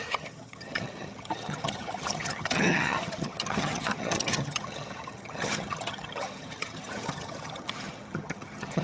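Scattered knocks and clatter as a red snapper is lifted aboard a small boat and handled on deck with a plastic fish gripper, over a steady wash of water noise. A brief louder rush comes about two and a half seconds in.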